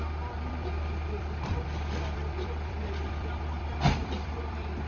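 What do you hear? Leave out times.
CNG-powered Mack LEU garbage truck with a McNeilus Pacific front-loader body running at idle.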